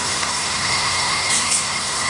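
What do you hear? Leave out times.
Milwaukee Fuel table saw cutting a slatted wooden knife-block drawer insert to width, in two passes.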